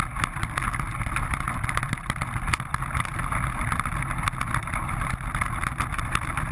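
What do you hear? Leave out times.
Axial AX10 Deadbolt RC truck's electric motor and geared drivetrain whining steadily as it drives through snow, heard from a camera mounted on the truck itself.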